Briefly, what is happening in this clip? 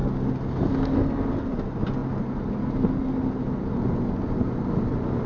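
Race car engine running.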